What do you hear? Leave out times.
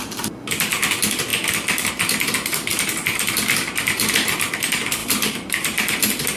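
Fast, continuous typing on a mechanical keyboard with clicky blue switches.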